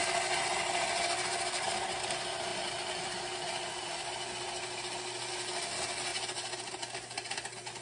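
KitchenAid stand mixer running an Airpro slicer-shredder drum attachment as it shaves ice cubes: a dense grinding crunch of ice over the steady hum of the mixer motor. It grows gradually quieter toward the end.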